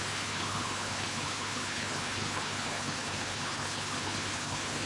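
Steady rushing noise with a low, steady hum underneath: the background of an indoor swimming pool hall, its water and air-handling running.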